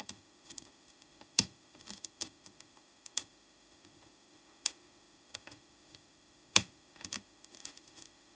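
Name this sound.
lock pick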